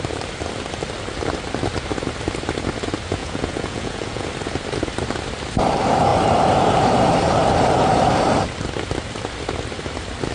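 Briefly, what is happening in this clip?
Steady rain falling on leaves and wet ground, with scattered drip ticks.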